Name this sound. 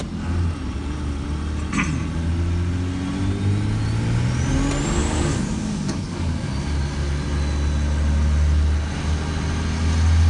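diesel truck engine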